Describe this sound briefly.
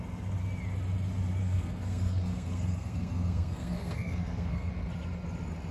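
Electric RC buggy with a 550-size motor driving on asphalt.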